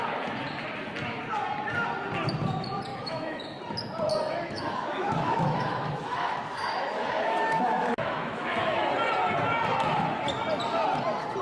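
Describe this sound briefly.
Basketball crowd in a gymnasium, many voices shouting and cheering over one another, with a basketball bouncing on the hardwood court in the hall's echo.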